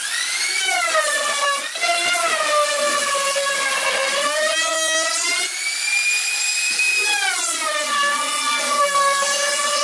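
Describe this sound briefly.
Handheld trim router whining as it cuts along the plywood edges of a subwoofer box, its pitch dipping and recovering as the bit takes load.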